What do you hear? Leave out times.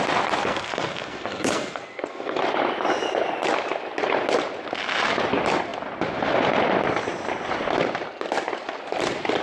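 Many fireworks and firecrackers going off at once in all directions.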